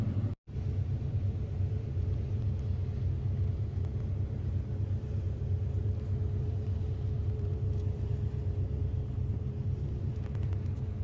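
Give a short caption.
Tour boat's engine running steadily under way, a loud low drone.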